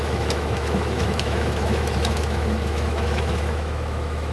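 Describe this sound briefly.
Sonalika DI 47 RX tractor's diesel engine running steadily under load as it drives a 6-foot Sonalika rotavator through dry, cloddy soil. Over most of the stretch, dense crackling comes from the rotavator blades breaking up the hard clods.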